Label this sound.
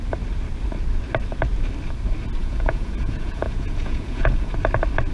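bicycle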